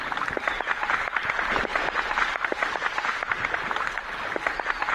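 A male hippo's tail whirling to spray its dung, a rapid irregular crackle of wet spatters. This dung-showering is believed to intimidate rivals and mark territory.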